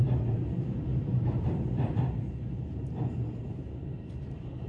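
Shenzhen Metro Line 1 train running, heard from inside the carriage: a steady low rumble of wheels on the rails with a few faint knocks, growing slightly quieter toward the end.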